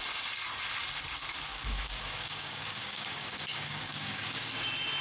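Chicken seekh kababs on wooden skewers sizzling in a little oil on a hot flat tawa: a steady frying hiss with faint crackles. A soft low thump about two seconds in.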